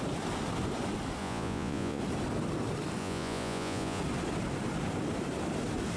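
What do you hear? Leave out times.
Sea surf breaking and washing against a rocky shore, with wind buffeting the microphone as a heavy low rumble.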